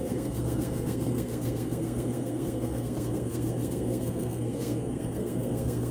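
Orange wax crayon rubbed across drawing paper in quick back-and-forth coloring strokes, over a steady low hum.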